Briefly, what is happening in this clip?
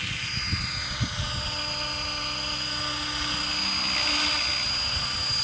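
Mikado LOGO 500 3D electric RC model helicopter hovering low, its rotor whirring under a steady high-pitched motor whine. The rotor sound swells and fades in sweeps as the helicopter shifts about.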